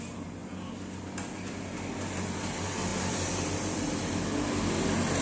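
A steady low motor hum that grows louder over the last few seconds, with a faint click about one and a half seconds in.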